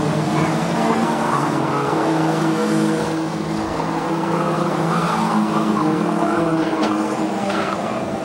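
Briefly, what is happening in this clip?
A pack of historic stock cars racing, several engines running hard at once at different pitches, with the hiss of tyres sliding on the loose track surface.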